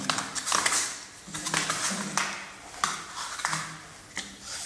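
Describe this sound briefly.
Mastiff dog whining: short low whines repeated several times, with breathy sounds and light clicks in between.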